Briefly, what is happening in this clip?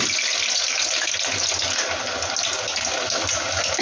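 Urad dal vadas deep-frying in a kadai of hot oil: a steady, dense sizzle with fine crackling pops.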